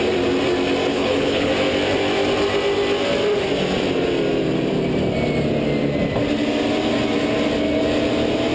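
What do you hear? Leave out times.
Super late model stock car's V8 engine heard from inside the cockpit at racing speed. Its pitch rises and falls again and again as the throttle opens on the straights and eases into the turns.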